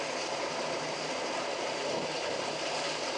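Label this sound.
rain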